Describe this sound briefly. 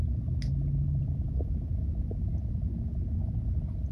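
A steady low rumble of outdoor background noise, with a few faint scattered clicks.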